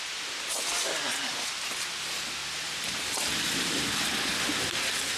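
Jeep Wrangler JK Unlimited's engine running under load as it crawls up a muddy, rutted trail, growing louder from about halfway through. Sharp clicks come about half a second in, near the middle and again a second and a half later, over a steady background hiss.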